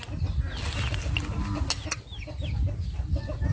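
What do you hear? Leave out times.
Farmyard fowl clucking, with many short falling chirps over a low rumble and a few sharp clicks.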